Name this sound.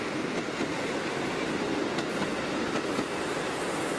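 diesel train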